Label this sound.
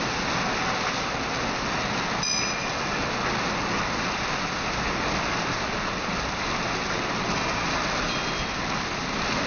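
water fountain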